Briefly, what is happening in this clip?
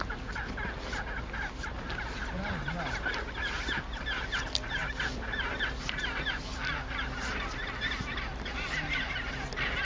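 Chinstrap penguin colony calling.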